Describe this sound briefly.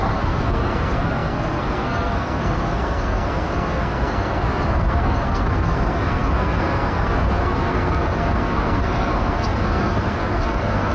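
Steady harbour and shipyard ambience: a low rumble under an even hiss, with a constant mid-pitched hum from distant machinery and no distinct events.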